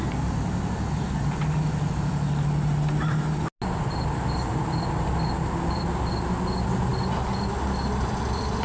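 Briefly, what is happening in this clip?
Outdoor ambience with a low rumble.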